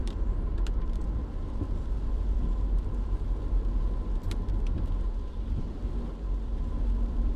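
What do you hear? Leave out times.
VW Caddy driving, heard from inside the cabin: a loud, steady low rumble of road and engine noise with a few faint clicks.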